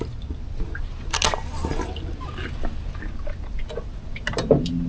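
Small clicks and knocks of a rod and reel being handled in a small aluminium boat, with one sharp click about one and a half seconds in and a short low hum near the end.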